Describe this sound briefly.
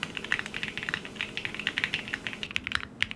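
Fast typing on a Tofu65 2.0 custom mechanical keyboard built with NK Cream linear switches, an aluminium plate and full foam (PE, plate and PCB foam), recorded on a dynamic mic: a dense run of key clicks with a few short pauses. It has the sound the builder calls quite creamy, not very deep but not light.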